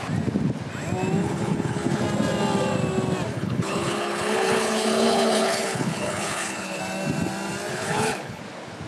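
RC hydrofoil boat's battery-powered motors driving air propellers, giving a steady whine. It spins up about half a second in and winds down near the end.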